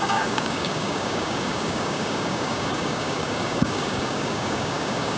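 Steady hiss of background noise with no speech. A faint pitched tone stops about half a second in, and a single soft click comes a little over three and a half seconds in.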